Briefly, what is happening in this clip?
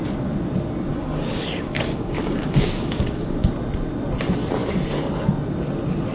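Close-miked eating of boiled seafood: chewing and wet mouth sounds, with scattered small clicks from fingers and shells.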